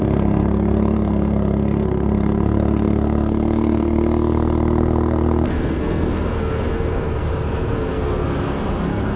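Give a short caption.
Off-road ATV (quad bike) engines running at fairly steady revs, the sound changing abruptly several times as at edit cuts between clips.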